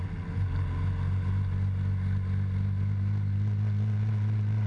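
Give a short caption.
Honda Dax 70's small four-stroke single-cylinder engine running steadily at cruising throttle, heard from on board.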